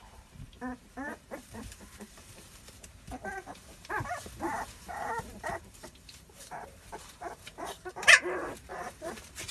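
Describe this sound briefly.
Young puppies whimpering and squeaking in many short, high calls as they play together.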